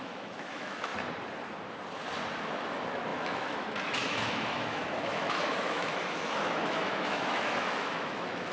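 Ice-hockey game noise in a rink: a steady rushing din with a few sharp knocks, growing louder about three and a half seconds in.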